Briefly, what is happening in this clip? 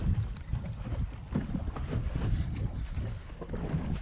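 Wind buffeting the microphone on a small boat on open water: a rough, rumbling rush of noise with scattered knocks.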